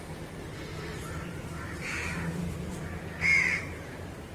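Crow cawing: a weaker call about two seconds in and a louder, harsher one about three and a half seconds in, over a faint steady low hum.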